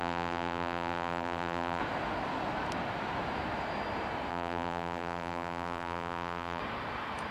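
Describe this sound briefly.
Airbus A330-300 jet airliner on final approach with its Rolls-Royce Trent 700 turbofans at low power, passing close overhead.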